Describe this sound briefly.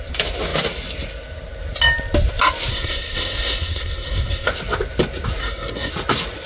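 Scattered clinks and knocks of objects being handled, some a little louder, over a steady low rumble.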